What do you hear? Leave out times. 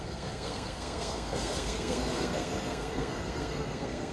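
New York City subway train running through the station, its steel wheels clattering over the rail joints.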